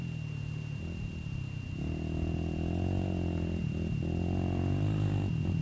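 KTM dual-sport motorcycle engine running, its pitch falling and rising with the throttle, with brief dips about three and a half seconds in and near the end.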